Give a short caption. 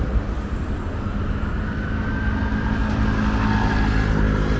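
City street traffic: cars and other motor vehicles driving past.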